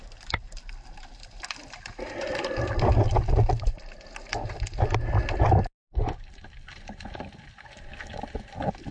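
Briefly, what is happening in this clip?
Water sloshing and gurgling around snorkelers at the surface, with irregular splashes and surges.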